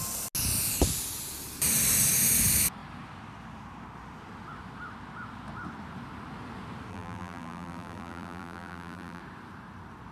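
Aerosol spray paint can spraying, a loud hiss in a few bursts over about three seconds. Then quiet outdoor background with a few faint high chirps.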